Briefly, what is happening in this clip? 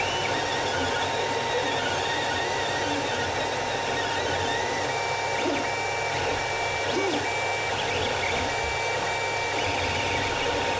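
Creality CR-10 3D printer printing: its stepper motors whine in shifting tones that come and go as the print head and bed move, over a steady hum.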